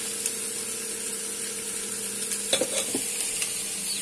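Tofu and vegetables sizzling steadily in non-stick frying pans, with a low steady hum underneath. A few clicks and knocks come about three seconds in.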